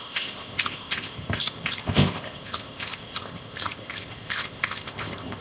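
Small dog lapping water from a bowl: an irregular run of quick wet laps and clicks, several a second.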